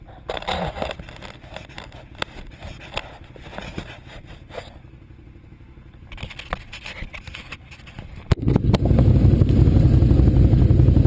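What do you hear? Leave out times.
Can-Am Outlander XMR 1000R ATV's V-twin engine running low and steady.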